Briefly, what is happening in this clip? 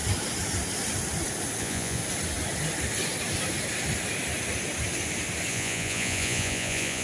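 White-water river rushing over boulders below a dam's open sluice gates: a steady, continuous rush of water.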